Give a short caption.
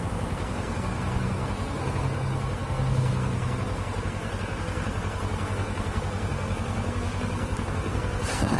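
Kawasaki ER-6f parallel-twin motorcycle engine idling steadily at a standstill.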